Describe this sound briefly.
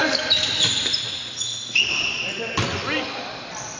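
Sounds of a basketball game in a gym: short high squeaks of sneakers on the hardwood floor, the ball bouncing, and players' voices.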